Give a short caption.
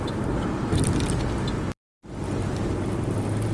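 Car driving on a freeway: steady tyre and engine road noise with a low hum.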